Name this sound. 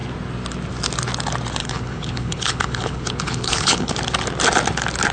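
foil wrapper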